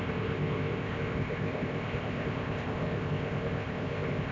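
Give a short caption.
Steady engine-room machinery drone: a constant low hum with a steady mid-pitched tone above it, unchanging throughout.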